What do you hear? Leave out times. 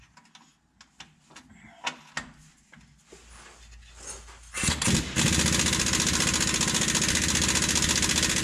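A few faint tool clicks.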